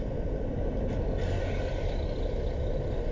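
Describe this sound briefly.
Steady road and traffic noise from a car driving through city streets: a continuous low rumble of engine and tyres.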